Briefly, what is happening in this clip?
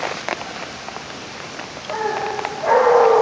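Hounds baying on an old fox's scent line.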